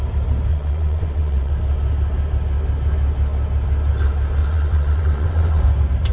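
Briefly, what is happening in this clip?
Semi truck's engine and road noise heard inside the cab while driving slowly through town.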